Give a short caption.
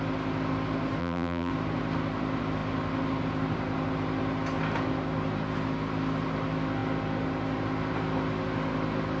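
Steady electrical machinery hum with a low buzz, the sound of a motor or fan running in the shop, with a couple of faint clicks.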